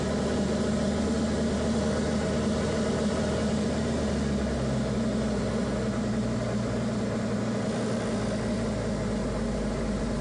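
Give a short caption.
Diamond DA40's four-cylinder Lycoming IO-360 engine and propeller, heard inside the cockpit in flight: a loud, steady drone. The low hum shifts slightly a few times.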